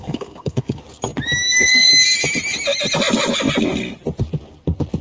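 A horse whinnies about a second in: a long, high call that starts steady and breaks into a quavering warble, lasting nearly three seconds. Under it runs the rhythmic hoofbeat of horses cantering through shallow water on wet sand.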